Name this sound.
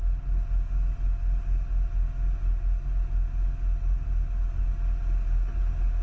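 vehicle engine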